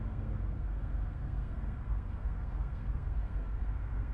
At the main through street in the morning time. The sound of a big tractor passing by.
Tandel, Veianerstrooss, Traktor
Auf der Hauptstraße am Morgen. Das Geräusch von einem großen Traktor, der vorbeifährt.
Tandel, Veianerstrooss, tracteur
Le matin, dans la grande rue traversante. Le bruit d’un gros tracteur qui passe.